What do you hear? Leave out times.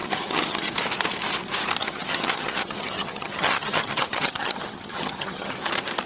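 Chicken deep-frying in a large cauldron of hot oil.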